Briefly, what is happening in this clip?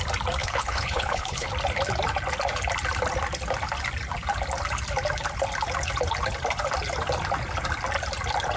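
Small shallow forest stream trickling steadily over sand and leaf litter, a faint, even babble of running water.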